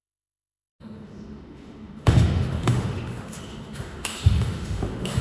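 After about a second of dead silence, a table tennis rally: the celluloid ball clicking sharply off rubber-faced bats and the table, with heavy thuds of the players' footwork on the hall floor.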